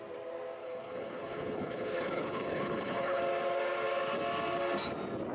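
Whistle of the C57 180 steam locomotive sounding one long blast of several notes at once. It swells a little halfway through and cuts off sharply about five seconds in.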